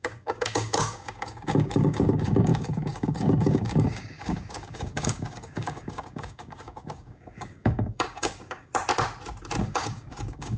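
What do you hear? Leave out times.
Clicks, taps and light knocks of the SSD's plastic mounting brackets and screws being fitted back into an opened iMac with a small screwdriver.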